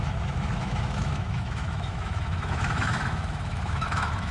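John Deere 5310 tractor's three-cylinder diesel engine running steadily as a low rumble under load, pulling a working super seeder. There are faint, brief higher sounds about three and four seconds in.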